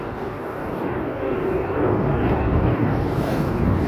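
A distant engine's low, steady rumble that grows louder over the second half.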